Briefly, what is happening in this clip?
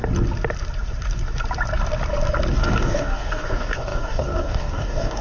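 Underwater sound from an action camera on a coral reef: a constant fine crackle of clicks, typical of snapping shrimp, over a steady hum.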